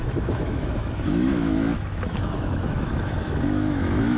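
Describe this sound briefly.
Dirt bike engine under hard riding, its pitch repeatedly rising and falling as the throttle is opened and closed and the gears change.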